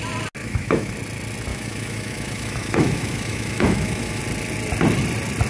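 Fireworks shells bursting overhead: about six dull booms at uneven intervals, each trailing off in an echo, over a steady low background rumble.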